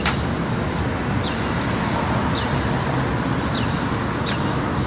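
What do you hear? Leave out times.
City street ambience.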